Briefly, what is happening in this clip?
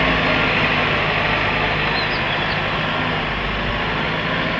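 JCB backhoe loader's diesel engine running under load as the machine pushes earth with its front bucket.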